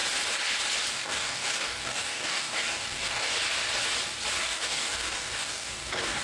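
Spaghetti sizzling in a skillet of butter, wine and lemon sauce while tongs toss and stir it, the hiss swelling and easing with each stroke. A sharp click about six seconds in.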